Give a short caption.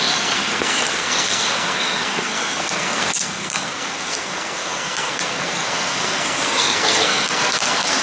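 Footsteps and twigs snapping underfoot on a stony, muddy stream bank.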